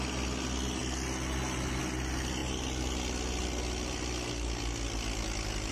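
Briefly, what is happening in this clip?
Massey Ferguson 245's three-cylinder diesel engine working at high revs under heavy load, hauling a sugarcane-laden trolley. The revs sag and climb again a few times.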